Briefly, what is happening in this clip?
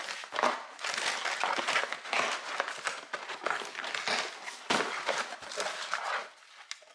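Plastic packaging being handled and crumpled, with a dense crinkling crackle, as a package is opened and unwrapped.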